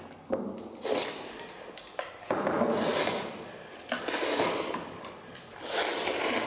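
People slurping instant noodles in repeated noisy slurps about a second long each, with a few sharp clicks of chopsticks against bowls in between.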